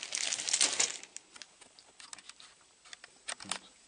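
Clear plastic bags of model-kit sprues being handled and crinkled: a sharp crackle and rustle in the first second, then scattered light rustles and clicks of plastic.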